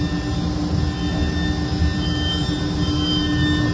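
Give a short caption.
A 6-flute ceramic end mill on an Okuma Blade T400 mill-turn machine, spinning at 18,000 rpm and dry-milling an Inconel 718 turbine blade.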